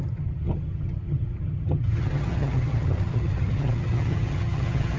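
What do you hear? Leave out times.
Heavy rain beating on a 2006 Ford Freestar minivan's windshield and body, with its tyres on the soaked road and a steady low rumble, heard from inside the cabin.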